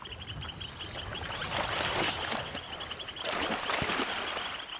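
Water splashing as swimming monkeys thrash in the water, in two loud bouts about two seconds in and again around three and a half seconds in. Underneath, a steady insect chorus keeps up a rapid chirping with a thin high whine.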